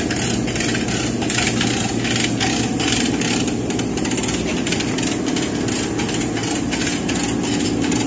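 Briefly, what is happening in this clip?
Gas cutting torch hissing as it cuts through a car's rocker panel, with scattered metallic clinks and knocks.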